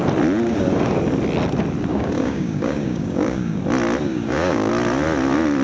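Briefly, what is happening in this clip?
Several motor vehicle engines running at once, their pitch rising and falling as they rev or pass.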